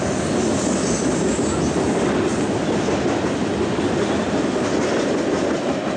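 Loaded freight train of tank cars rolling past on the rails: a loud, steady rumble and rattle of wheels and cars.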